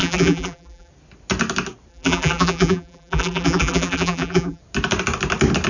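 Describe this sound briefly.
Typing on a computer keyboard: fast runs of key clicks broken by short pauses.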